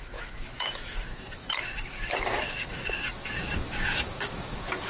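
Long metal spoon stirring sauce in a stainless-steel stockpot, clinking against the pot now and then: about six sharp, irregular clinks.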